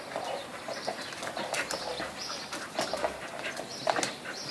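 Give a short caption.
Dogs' claws clicking and scrabbling on ceramic floor tiles as puppies and an adult dog scamper and play, with scattered sharper clicks and knocks.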